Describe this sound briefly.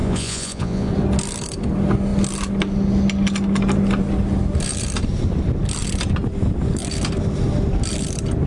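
Ratchet wrench clicking in short runs as it turns the nuts on the threaded rods of a homemade press, drawing a cutlass bearing into a propeller-shaft strut. A low steady hum comes and goes underneath.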